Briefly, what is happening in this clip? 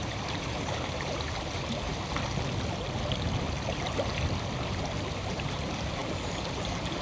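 Small river flowing, a steady, even rush of running water.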